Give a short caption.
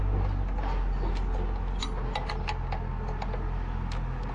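A loud, steady machine noise with a fast flutter, like an engine running close by. After a sudden cut, a low steady hum with scattered sharp metallic clicks of hand tools on the truck's engine fittings.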